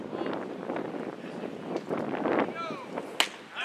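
Background chatter of players and onlookers calling out around a baseball field, with a light breeze on the microphone and one sharp clack about three and a half seconds in.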